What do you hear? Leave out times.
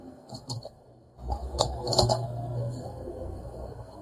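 Megaminx puzzle being turned fast by hand, its plastic layers clicking and clacking in quick irregular runs of turns with short pauses between.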